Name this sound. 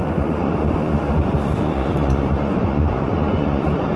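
car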